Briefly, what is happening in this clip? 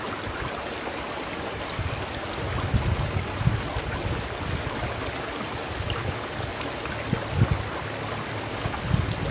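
Shallow rocky stream running steadily, an even rush of water with irregular low rumbles underneath.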